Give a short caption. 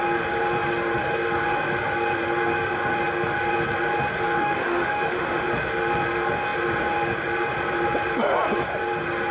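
A steady mechanical running sound with several held tones over a noisy hum, unchanging throughout.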